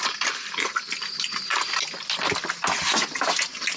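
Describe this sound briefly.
Two pigs eating from a wooden trough, a dense run of sharp clicks and wet smacks.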